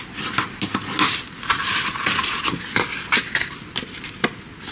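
Cardstock being handled and creased by hand: irregular paper scrapes and rustles with scattered light taps.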